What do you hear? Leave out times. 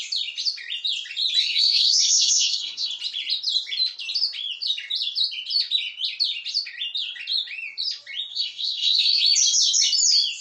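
Ultramarine grosbeak (azulão) singing a continuous, rapid, rambling warble of short high notes without pauses, louder in a few stretches. The keeper wonders whether this is surdina, the soft run-on subsong.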